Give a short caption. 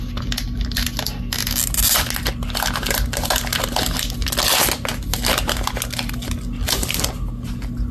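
Pokémon booster pack wrapper crinkling and being torn open by hand.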